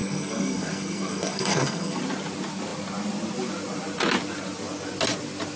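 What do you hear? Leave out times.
Chopped onions and garlic frying in oil in a non-stick pan: a low sizzle broken by sharp, irregular pops and crackles as moisture spits in the hot oil.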